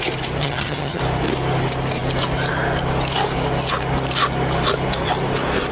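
Crunching and chewing of a mouthful of packed snow, close to the microphone, as a run of short crackly crunches over a steady low hum.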